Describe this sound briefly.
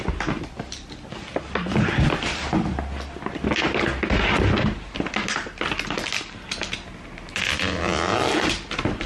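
Cardboard shoebox and its paper wrapping being handled: irregular rustling and crinkling with knocks of the box.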